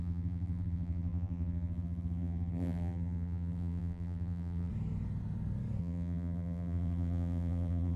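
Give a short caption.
The 2018 Triumph Bonneville Speedmaster's 1200 cc parallel-twin engine running as the bike pulls away.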